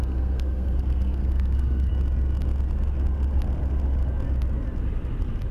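Car driving, heard from inside the cabin through a dashcam microphone: a steady low engine and road rumble that starts abruptly just after the beginning, with a few faint clicks.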